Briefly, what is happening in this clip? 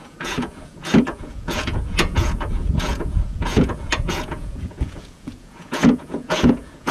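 Hand ratchet wrench clicking in quick runs of strokes while a transmission mount bolt is worked loose, with a low rumble at two points.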